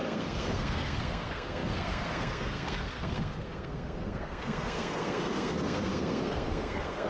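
Ocean surf washing onto the beach, with wind on the microphone; the wash swells to its loudest about six seconds in.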